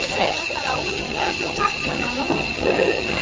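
A group of girls' voices calling and chattering outdoors, with short rising and falling cries, over a steady high-pitched tone.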